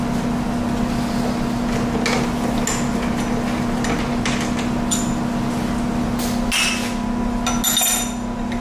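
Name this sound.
TIG welder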